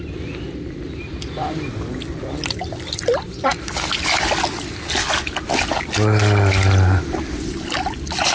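Water splashing and dripping as a wet mesh fish keep net holding a crucian carp is lifted and handled at the water's edge, in irregular bursts. About six and a half seconds in, a steady low buzz lasts about a second and is the loudest sound.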